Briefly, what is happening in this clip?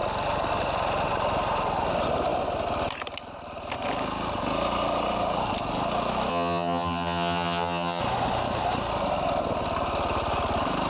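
Dirt bike engine running as the bike is ridden along a trail, its pitch rising and falling with the throttle.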